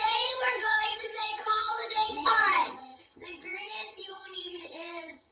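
A young girl singing in a high voice, holding wavering notes, with a sliding downward note about halfway through.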